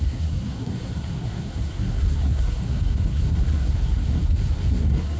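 A lashup of diesel-electric locomotives running, a steady low engine rumble that grows louder toward the end.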